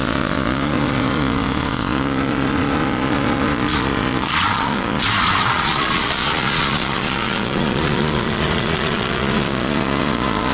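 Wood chipper's twin-cylinder Honda engine running steadily at high throttle. About four seconds in, the chipper bites into a branch and chews through it with a loud crunching for about a second and a half, the engine note dipping briefly under the load.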